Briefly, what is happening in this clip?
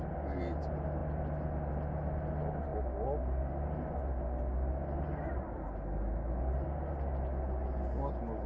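Carburetted car engine heard from inside the cabin, running with the choke pulled, its revs rising and falling a few times. It is running roughly on suspect 80-octane petrol: it tends to stall, and the valves knock, which the driver blames on the fuel.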